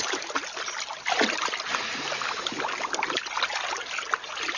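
A lion running through shallow water, its legs splashing repeatedly.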